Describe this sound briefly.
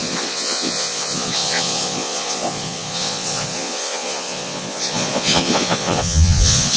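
Food sizzling on a barbecue grill, a steady hiss with a few sharp crackles.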